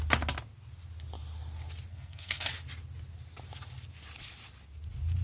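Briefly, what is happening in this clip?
Crinkling and crackling of a 1989 Topps baseball card pack's wax-paper wrapper being torn open and handled, in scattered short bursts with a few sharp clicks, over a low hum.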